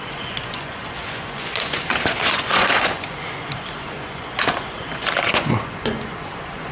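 Plastic-foil snack packet crinkling and rustling as it is handled, in two bursts: about one and a half seconds in and again about four and a half seconds in.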